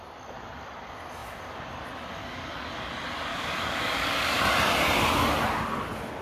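A car driving past on the road: its tyre and engine noise swells as it approaches, is loudest about four and a half seconds in as it goes by, then fades away.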